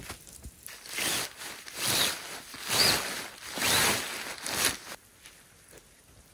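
Tent fabric swishing and rustling in about five separate strokes as it is pulled and spread out, after a single sharp click just before.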